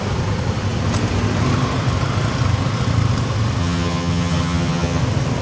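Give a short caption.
Motorcycle riding in city traffic, heard through a helmet headset microphone: a steady low wind rumble over the bike's engine and passing cars.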